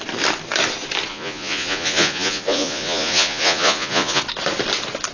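Wrapping paper crinkling and rustling in quick, irregular crackles as a present is handled and unwrapped.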